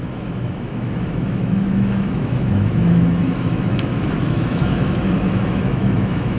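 A low steady rumble with a faint tick about three and a half seconds in.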